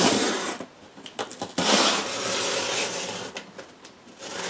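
Packing tape being peeled off the top seam of a large cardboard box, in two long rips, the second lasting almost two seconds.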